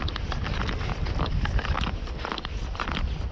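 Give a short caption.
Footsteps on lake ice, a steady run of clicks and scuffs as someone walks across the ice, with wind rumbling on the microphone.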